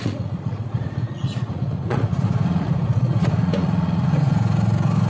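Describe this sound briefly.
Scooter's plastic inner front panel being worked loose and pulled off, with several sharp clicks and knocks as it comes free.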